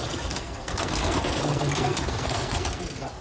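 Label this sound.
pigeon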